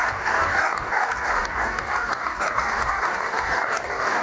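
Audience applauding: many hands clapping in a steady, dense stream.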